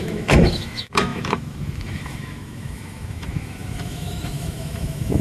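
Front door of a Jeep Cherokee XJ being shut: one loud, sharp thump just under half a second in, followed by a lighter knock, then only a faint steady outdoor background.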